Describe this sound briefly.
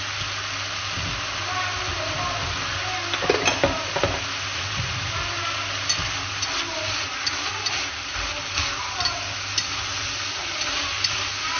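String beans, prawns and sliced meat sizzling as they are stir-fried over high heat in a stainless steel pot, with chopsticks clicking against the pot as they toss the food.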